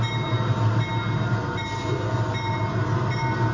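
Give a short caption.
Train running steadily.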